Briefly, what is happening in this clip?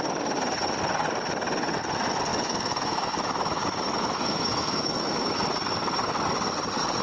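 Erickson S-64 Air-Crane heavy-lift helicopter approaching, its twin turboshaft engines and rotors running.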